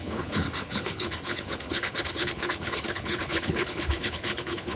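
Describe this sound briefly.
Scratch-off lottery ticket being scratched: rapid rasping strokes in long runs, broken by several short pauses.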